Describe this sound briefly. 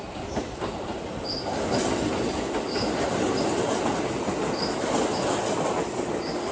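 Negishi Line electric commuter train running on the rails.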